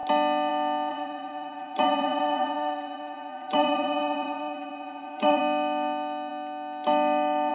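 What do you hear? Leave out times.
Hermle 1051-020 mantel clock movement striking the hour on its steel chime rods.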